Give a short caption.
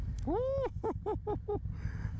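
Harley-Davidson CVO Road Glide's V-twin, fitted with an SNS 128 big-bore kit, running steadily under way.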